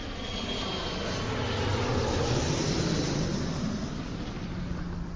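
Airplane engine noise, a steady rushing drone that swells to its loudest about two and a half seconds in and then fades away.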